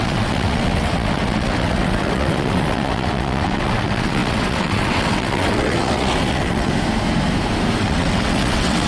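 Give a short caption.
Traffic on a rain-soaked road.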